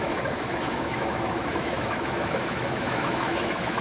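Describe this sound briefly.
Steady rush of flowing river water.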